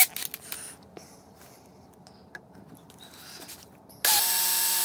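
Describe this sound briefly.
Clattering and clicking of tools being handled.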